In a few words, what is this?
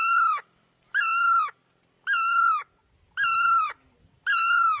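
animal call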